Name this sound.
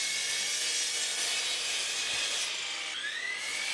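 miter saw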